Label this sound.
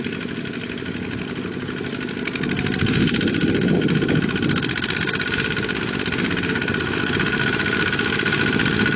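walking tractor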